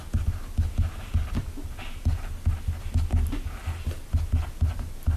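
Stylus writing on a tablet, heard as a rapid, irregular run of low taps and knocks with faint scratching, starting a moment in.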